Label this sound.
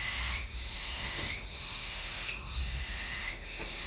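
cockatiel chick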